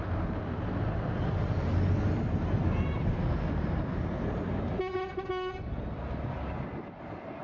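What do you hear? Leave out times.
Heavy lorries' diesel engines running as they pull past.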